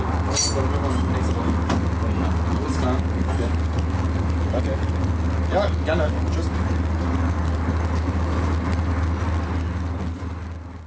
diner hannover-bielefeld
one of those guys bothering you with their cellphones, while you want to eat.
recorded apr 9th, 2009.
Hohnhorst, Germany